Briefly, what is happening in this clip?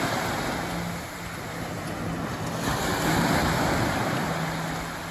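Small, gentle waves breaking and washing up a sandy beach.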